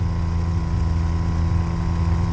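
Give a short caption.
Rotax 503 two-stroke twin-cylinder engine of a Storch ultralight running steadily on the ground with the propeller turning.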